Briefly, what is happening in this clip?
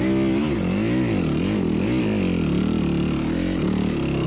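Dirt bike engine being ridden hard on a trail.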